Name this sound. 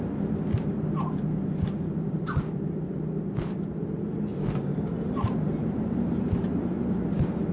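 bird wings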